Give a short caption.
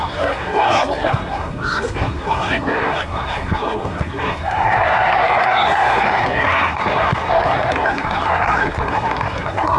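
Players calling and shouting to each other across an open football pitch.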